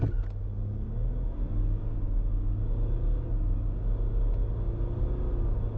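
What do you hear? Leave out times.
Cabin sound of a 2023 Ford Everest's 3.0-litre turbo-diesel V6 accelerating hard from standstill, its note climbing and dropping back with each upshift of the 10-speed automatic.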